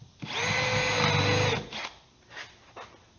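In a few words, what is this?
impact driver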